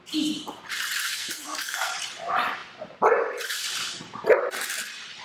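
Belgian Malinois barking on the protection alert command: a string of about eight loud, sharp barks at an irregular pace as it lunges against the leash.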